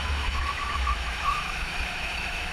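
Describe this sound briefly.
Go-kart engine running steadily under racing load, heard from a camera mounted on the kart.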